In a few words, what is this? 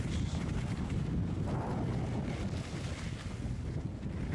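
wind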